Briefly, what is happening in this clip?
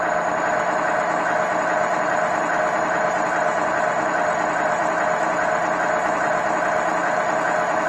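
Simulated diesel truck engine idling, played through the speaker of an RC semi truck's multi-function control unit: a steady, evenly pulsing idle.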